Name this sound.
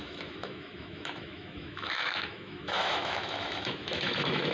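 toy motor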